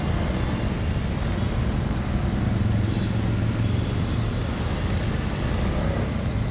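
Road traffic on a flooded road: cars and auto-rickshaws driving through standing water, tyres hissing in the water over a low engine drone that swells about two seconds in.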